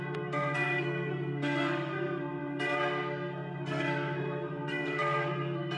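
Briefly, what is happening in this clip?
Swinging bronze church bells in an open wooden bell frame, tuned d', e' and f-sharp' on straight headstocks and rung by hand.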